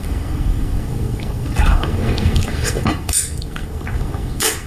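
Utensils and hands stirring and scraping in a glass bowl of sauce, with several sharp clinks, the loudest in the second half.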